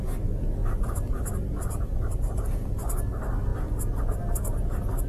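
A pen writing on paper: a run of short, uneven strokes as a line of handwriting is written.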